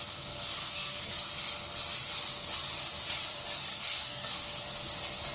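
Diced chicken breast sizzling steadily in olive oil in an enamelled cast-iron pot while a spatula stirs it.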